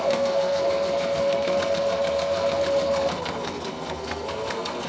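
Domestic electric sewing machine stitching a straight seam: a steady motor whine with a fast, even needle clatter. About three seconds in it slows to a lower pitch and keeps stitching.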